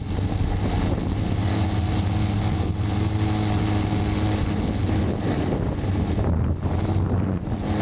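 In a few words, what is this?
quadcopter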